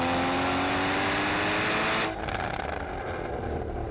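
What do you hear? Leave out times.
2016 Porsche Cayman GTS's flat-six engine heard from inside the cabin, driven hard at high revs.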